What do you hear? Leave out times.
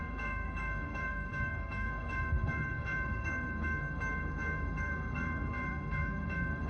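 Railroad grade-crossing bell ringing steadily in an even, repeating ding as a BNSF freight train approaches.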